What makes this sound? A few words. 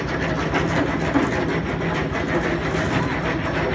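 machinery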